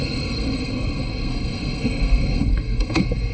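Power sliding rear window of a 2017 Ram 1500 running on its electric motor, a low steady hum, until it stops with one sharp click about three seconds in.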